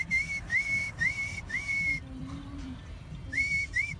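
A whistle blown in short, high toots, each sliding up into a steady note. There are four, then a pause of about a second, then three quicker ones.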